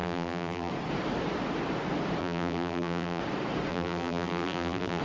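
Steady, even rush of ocean surf with some wind.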